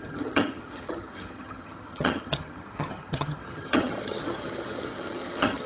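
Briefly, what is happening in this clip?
Robe Colorspot 250 AT moving-head light running its test: a low motor hum and a series of sharp mechanical clicks and knocks as the head and its wheels move.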